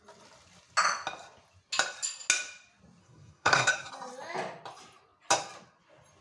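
A steel spoon clinks and scrapes against a plastic bowl and the rim of a steel pot while chopped fruit is scraped out into the pot. About half a dozen sharp clinks, some ringing briefly.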